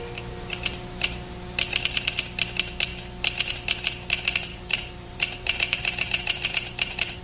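Telegraph sounder clicking out Morse code: quick runs of sharp clicks in groups, with short pauses between them.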